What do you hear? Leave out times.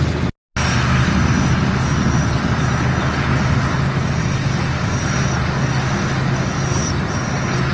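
Small Komatsu crawler bulldozer's diesel engine running steadily under load as it pushes dirt.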